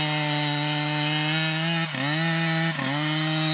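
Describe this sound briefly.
Stihl MS 881 chainsaw running at high revs as it cuts into the base of a mahogany trunk.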